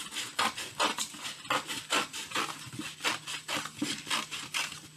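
Scissors snipping through a paper plate, cutting it into a spiral strip: a steady run of crisp snips, about two a second.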